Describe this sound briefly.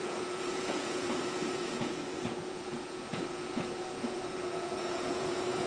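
E231 series 800-subseries electric train cars rolling slowly past along a platform, with a steady hum and irregular knocks from the wheels and running gear.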